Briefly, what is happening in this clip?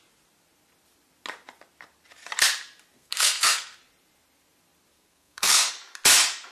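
Tokyo Marui H&K USP gas-blowback airsoft pistol firing: sharp pops with the slide cycling on each shot.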